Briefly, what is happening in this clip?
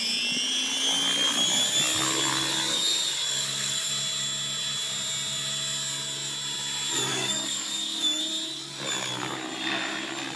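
Mikado Logo 600 electric RC helicopter.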